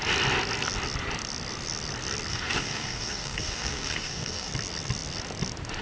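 Fly reel's click-pawl ratchet buzzing steadily as line is wound in on a hooked fish, over a constant outdoor hiss.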